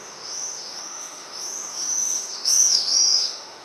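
A group of swifts screaming in flight: a string of short, shrill calls that rise and fall in pitch, several overlapping, growing louder to a peak about three seconds in and then dropping away.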